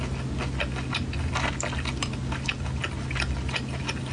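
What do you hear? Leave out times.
Close-miked eating of grilled sausage: biting and chewing, with many short wet mouth clicks and smacks throughout, over a steady low hum.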